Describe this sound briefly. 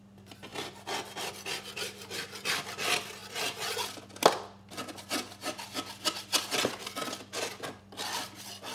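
Caked grass clippings and dirt being scraped off the underside of a lawn mower deck.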